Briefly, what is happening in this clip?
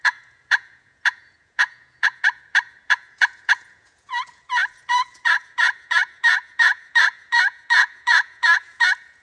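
Slate-over-glass turkey pot call played with a Purple Heart striker, giving a sharp, high-pitched yelp. It sounds as four long runs of quick, evenly spaced yelp notes, with a few single notes scattered between the third and fourth runs.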